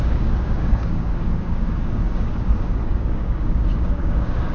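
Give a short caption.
Steady road and traffic rumble from driving through city streets, with car horns honking in short repeated beeps.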